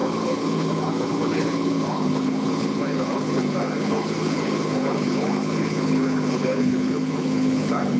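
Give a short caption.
Steady engine drone of a 1:8 scale radio-controlled Leopard 2A4 model tank driving over rough ground, its pitch wavering slightly.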